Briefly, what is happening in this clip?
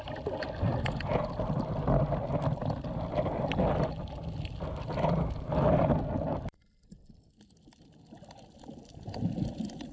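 Muffled underwater noise picked up through a camera's waterproof housing: water rushing and knocking against the case as it is moved among the fish in a submerged basket trap.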